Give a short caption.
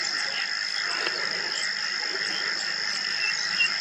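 Frogs croaking in wet grassland over a steady high-pitched trill.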